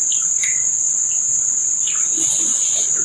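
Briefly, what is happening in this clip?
A steady high-pitched insect trill, like crickets, runs without a break. Over it come soft, scattered smacks and clicks of fingers picking rice and fried chicken off a banana leaf, and of chewing.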